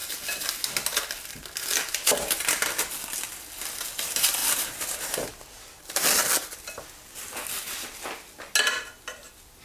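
Plastic cling film crinkling and rustling as it is peeled off a bowl, then metal kitchen tongs clinking as they are picked up and put into the bowl, with a couple of sharper clatters in the second half.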